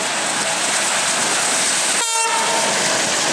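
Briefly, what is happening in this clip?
Twin ALCo WDM-3D diesel-electric locomotives, with 16-cylinder ALCo 251 engines, working at full throttle as they approach, the engine chugging growing steadily louder.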